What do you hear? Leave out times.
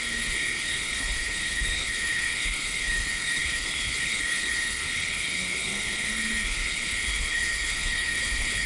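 WLtoys V911 micro RC helicopter's small electric motors and rotor whining steadily at a high, even pitch while it hovers, with occasional low thumps.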